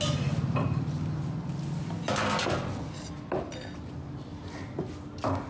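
Large fish-cutting knife knocking and scraping against a wooden chopping block and sea bass flesh as the fish is cut up: a few sharp separate knocks, with a louder scraping stretch about two seconds in.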